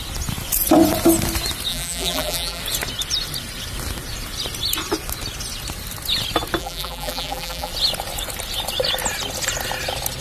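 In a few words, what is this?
samovar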